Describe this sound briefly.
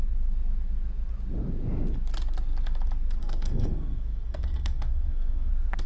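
Typing on a computer keyboard.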